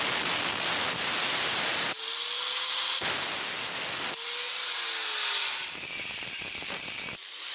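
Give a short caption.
Angle grinder with an abrasive cut-off disc cutting rusty steel flat bar held in a bench vise, the motor pitch dipping and recovering as the disc bites.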